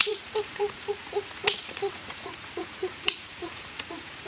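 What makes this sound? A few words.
strikes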